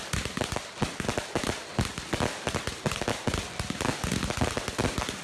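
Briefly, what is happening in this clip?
Ground-level fireworks going off.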